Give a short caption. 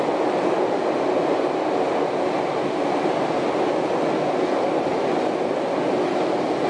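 Interior running noise of a 413/455-series electric multiple unit travelling at steady speed: a dense rumble of wheels on rail, with the steady hum of its MT54 traction motors holding one pitch, heard inside the car in a tunnel.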